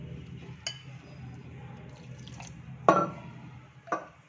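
Metal spoon stirring gram flour in a glass mixing bowl: soft scraping, a light click about a second in, then a sharp ringing clink of metal on glass about three seconds in and a weaker one just after.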